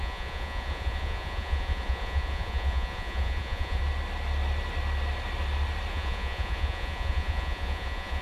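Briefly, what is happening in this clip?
Fire truck's diesel engine idling, heard from inside the cab.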